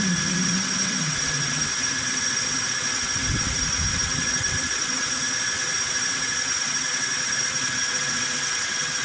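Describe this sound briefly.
Electric magnetic drill press boring a hole through a steel I-beam with an annular cutter: the motor spins up with a steady high whine that sags slightly in pitch as the cutter bites.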